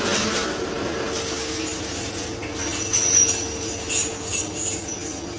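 Steady machinery drone on the deck of a scallop dredger, a constant low hum with a steady tone over it, mixed with scallop shells clattering and scraping as the crew rakes the catch. Short high squeals come in from about two and a half seconds in.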